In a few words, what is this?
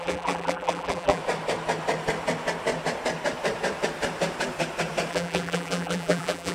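steam locomotive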